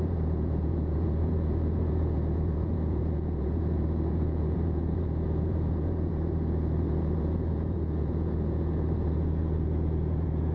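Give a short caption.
Single-engine light aircraft's piston engine and propeller heard from inside the cockpit in level flight: a steady low drone with a rush of air over it, unchanging in pitch and level.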